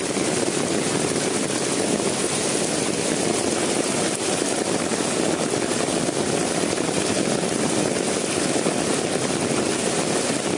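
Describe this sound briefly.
Heavy downpour pelting a flooded street, a dense, steady hiss of rain on standing water with no let-up.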